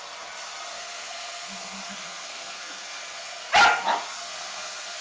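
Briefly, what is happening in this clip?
A hair dryer blowing steadily.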